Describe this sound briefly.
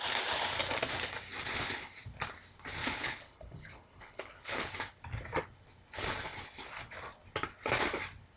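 Plastic shopping bag and packaging crinkling and rustling in irregular bursts as items are rummaged through and handled.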